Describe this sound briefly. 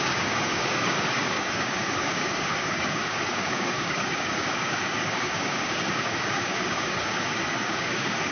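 Mountain river rushing over boulders in small cascades.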